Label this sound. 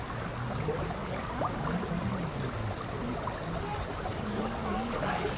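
stream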